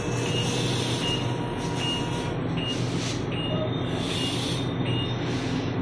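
Patient monitor pulse beep, a short high beep about every three-quarters of a second, over a low steady equipment hum, with a few bursts of hissing.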